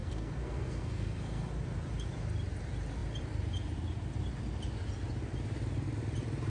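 Steady low rumble of road traffic, with motorbike engines close by.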